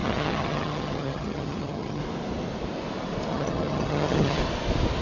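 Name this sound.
wind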